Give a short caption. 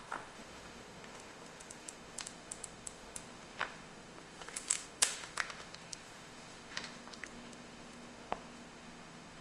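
Kitchen food-prep handling sounds.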